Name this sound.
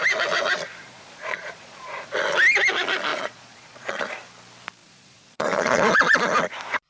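donkey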